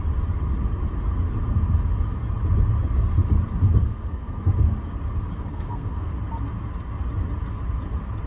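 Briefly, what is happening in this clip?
Road and engine noise inside the cabin of a moving car in traffic: a steady low rumble with a faint hiss above it.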